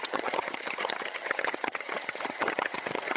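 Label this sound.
rain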